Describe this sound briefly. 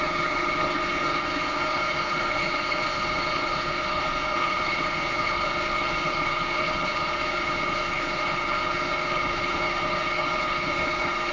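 Steady helicopter cabin noise: a constant turbine and gearbox whine of several fixed tones over a hiss, unchanging throughout.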